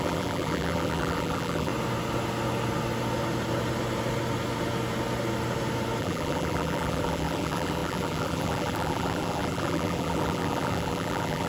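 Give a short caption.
A kitchen appliance running: a steady electric hum over an even hiss.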